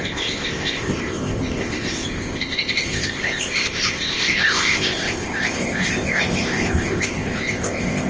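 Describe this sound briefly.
A dense chorus of many birds calling at once, a busy jumble of short chirps and squawks.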